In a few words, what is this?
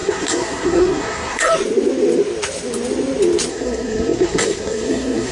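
dove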